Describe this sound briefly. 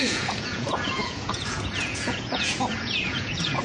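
A flock of desi chickens clucking as they feed on scattered grain: many short, overlapping clucks.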